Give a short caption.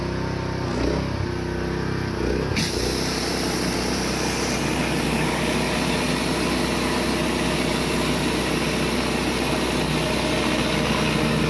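Pressure washer engine running steadily.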